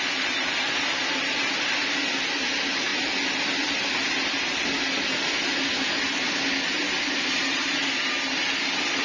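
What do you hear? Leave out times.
Sawmill's vertical band-saw headrig running: a loud, steady, even machine noise with no breaks.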